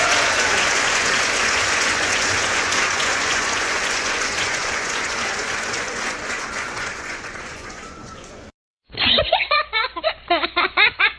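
Applause fading out slowly over about nine seconds, then after a moment of silence about two seconds of laughter that stops abruptly, like an added sound clip.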